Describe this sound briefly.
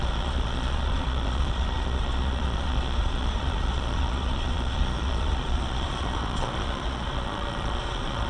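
Steady low rumble and hiss of running machinery, with a few faint clicks.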